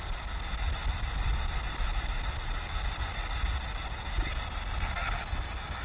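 Steady radio static hiss from an SB7 spirit box sweeping the radio band, with a low rumble underneath and a brief click just after the start.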